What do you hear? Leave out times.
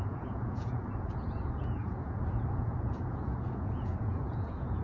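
Songbird chirping.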